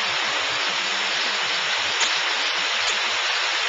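Steady rushing of water spilling down a boulder waterfall, an even hiss with one faint tick a little after two seconds in.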